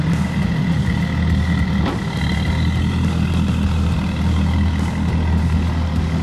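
Twin Mercury Racing 300 outboard engines idling with a steady low drone, which deepens a little about two seconds in.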